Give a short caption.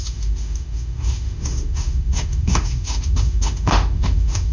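Metal palette knife mixing thick acrylic paint.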